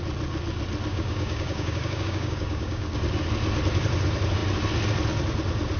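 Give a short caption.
Car engine idling rough, the shaking of a misfiring cylinder that a worn spark plug or failing ignition coil could cause.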